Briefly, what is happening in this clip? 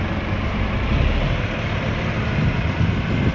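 Scania OmniCity city bus driving past and pulling away, its engine running steadily along with tyre noise.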